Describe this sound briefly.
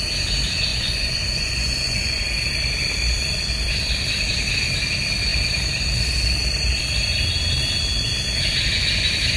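Night insect chorus in tropical forest: one steady, unbroken high trill.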